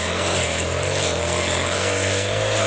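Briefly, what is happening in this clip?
Four-stroke backpack brush cutter running continuously while cutting tall grass and weeds, its engine pitch rising and dipping as the cutting head works through the growth.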